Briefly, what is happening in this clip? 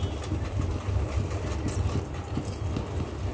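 Steel slotted spoon spreading cooked rice in a stainless steel pot: a soft scrape and rustle of rice, with a few sharp clinks of metal on metal. A low steady hum runs underneath.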